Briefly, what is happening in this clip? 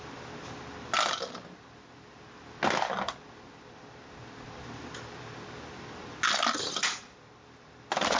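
Metal washers, nuts and bolts and plastic seat-belt retractors being set down on a rubber floor mat.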